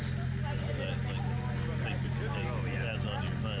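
Steady low drone of a generator engine running continuously, with people talking in the background.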